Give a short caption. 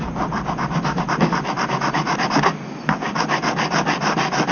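Small abrasive sanding stick rubbed quickly back and forth over a small plastic model part, smoothing off the sprue marks.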